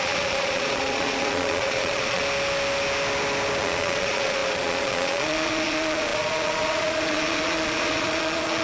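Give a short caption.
Loud steady whine of an Aerobird Extreme RC plane's electric motor and propeller heard from on board, over a rush of air noise.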